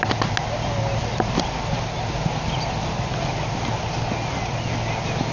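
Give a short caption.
A horse cantering on arena footing.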